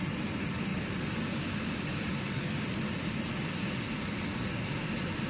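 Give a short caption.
Medical helicopter running, a loud steady rotor and turbine noise with a high whine that holds unchanged throughout.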